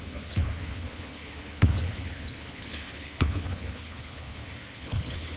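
A basketball bouncing on a hardwood court: four separate thumps, irregularly spaced about a second or more apart, each echoing in the large hall. Short high sneaker squeaks come in between.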